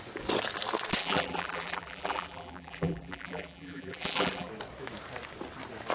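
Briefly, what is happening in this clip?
Four suppressed .45 ACP pistol shots from an H&K USP45 Tactical fitted with a Gemtech Blackslide 45 suppressor.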